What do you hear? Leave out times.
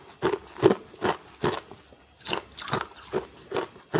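Hard ice slabs coated in matcha powder being bitten and chewed.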